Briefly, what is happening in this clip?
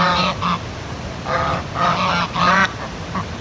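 A flock of domestic geese honking, many short calls overlapping without a break.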